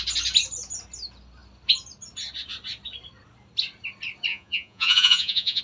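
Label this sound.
songbird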